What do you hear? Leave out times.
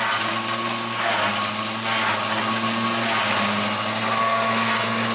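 Small electric forage shredder running with a steady hum while cassava stems are fed into it and chopped, with frequent sharp cracking and crunching. Its pitch sags briefly a few times as the stems load the motor.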